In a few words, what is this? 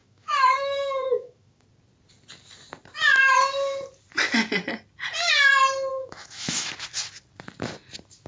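cat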